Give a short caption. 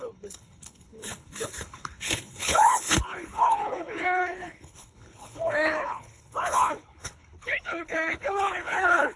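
Airsoft guns firing.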